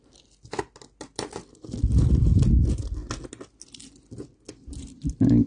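Small brass Hong Kong ten-cent coins clicking and clinking against each other as they are picked through by hand on a cloth, in a run of short separate clicks. A low rubbing rustle of handling runs for about a second and a half starting around one and a half seconds in.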